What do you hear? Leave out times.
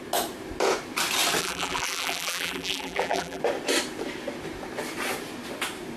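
A spoon and food containers knocking, tapping and scraping against a plastic mixing bowl and the counter: a scattered run of clicks and knocks.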